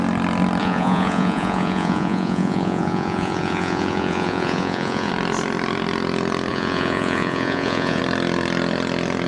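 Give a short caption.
Bancarera racing boat engines running at speed with a steady, even drone.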